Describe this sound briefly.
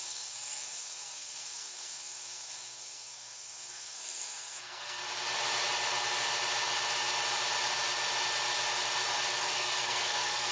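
Work Sharp Ken Onion Edition powered belt sharpener running steadily with a motor hum.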